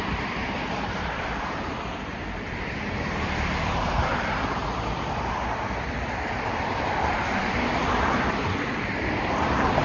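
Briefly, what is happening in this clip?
Street traffic: a steady rush of road noise, with several cars passing one after another and swelling and fading as they go by.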